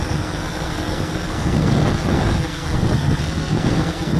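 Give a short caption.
Model aircraft's motor and propeller droning steadily, heard from a camera on board the plane.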